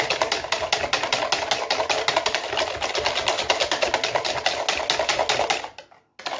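A wire balloon whisk beating eggs and sugar in a plastic measuring jug: a fast, even clatter of the wires against the jug. It breaks off briefly about six seconds in, then carries on.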